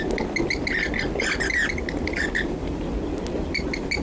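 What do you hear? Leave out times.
Recorded wildlife call.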